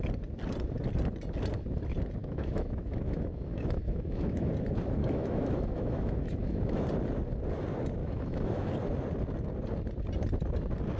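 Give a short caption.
Rushing wind buffeting a speed skater's camera microphone at racing speed, a constant low rumble. Through it comes a fast, irregular run of sharp clacks and scrapes from long-track clap skate blades striking and pushing off the ice with each stride.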